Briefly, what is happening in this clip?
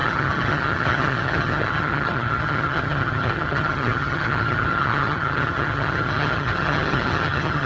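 Suzuki Bandit motorcycle cruising on the open highway: steady engine drone and tyre noise buried in heavy wind buffeting on the rider's camera microphone.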